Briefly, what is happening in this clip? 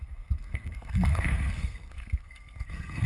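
Seawater sloshing and washing against a GoPro camera housing bobbing at the surface.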